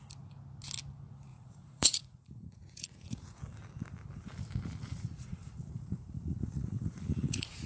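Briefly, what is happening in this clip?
Scattered crackles and clicks from handling around a small folding hexamine-tab stove as its fuel tab is relit.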